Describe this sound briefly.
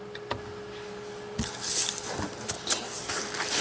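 Rustling and scraping of a cardboard shipping box and its foam packing insert being handled and lifted out.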